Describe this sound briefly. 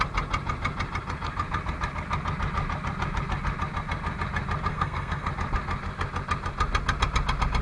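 A wooden fishing boat's engine running underway, with a rapid, even pulse.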